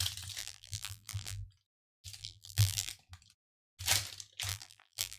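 Foil wrapper of a Pokémon Vivid Voltage booster pack crinkling in four short bursts as hands handle and open it.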